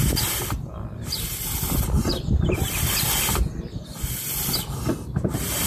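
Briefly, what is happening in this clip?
Brake master cylinder being bled.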